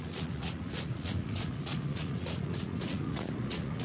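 Footsteps of a person walking on a concrete floor, soft scuffing and shuffling in a quick, even rhythm, with one slightly louder knock about three and a half seconds in.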